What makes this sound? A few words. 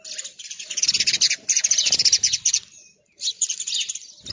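house sparrow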